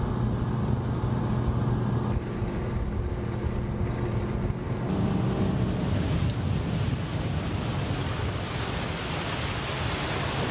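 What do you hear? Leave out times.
Bass boat's outboard motor running at speed, with a steady rush of wind and water over the hull.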